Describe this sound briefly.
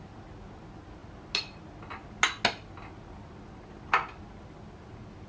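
Steel spanners clinking and knocking against a bolt head as the oil filter housing is tightened: about half a dozen sharp metallic clinks at irregular intervals.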